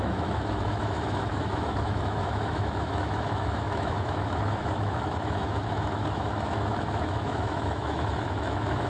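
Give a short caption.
Two no-prep drag race cars' engines idling at the starting line while staging, loud and steady.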